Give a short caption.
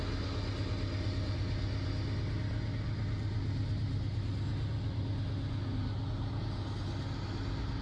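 Norfolk Southern diesel locomotive passing close by, its engine running with a loud, steady low drone over the rumble of freight cars on the rails.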